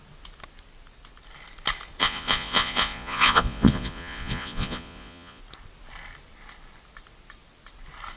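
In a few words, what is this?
paintball marker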